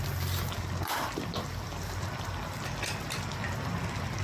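Pork-meatball and potato soup simmering in a wok on a butane camping stove, the burner running steadily underneath. A single sharp clink about a second in, and a few lighter ticks around three seconds.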